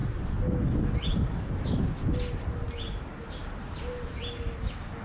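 Small songbirds chirping, a short high chirp about every half second, over a steady low rumbling noise.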